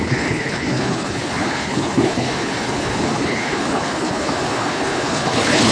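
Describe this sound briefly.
Small waves breaking and washing up a sandy shore, a steady surf wash.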